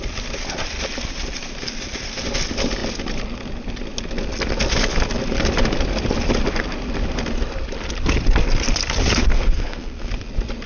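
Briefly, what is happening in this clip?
Riding noise from a Canyon e-mountain bike on a dirt trail covered in dry leaves: tyres crunching over leaves and twigs and the bike clattering over bumps, over a low rumble.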